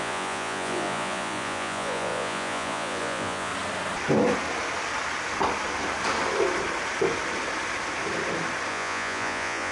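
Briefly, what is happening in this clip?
Steady, even rushing hiss.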